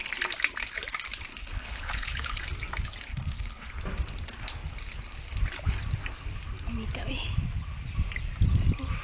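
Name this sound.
water trickle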